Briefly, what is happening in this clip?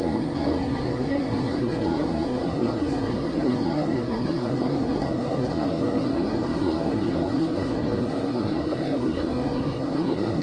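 Airliner cabin noise in flight: the steady drone of the engines and rushing air, with a constant low hum and a faint high whine held throughout.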